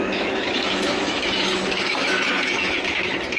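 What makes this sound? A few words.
impact wrench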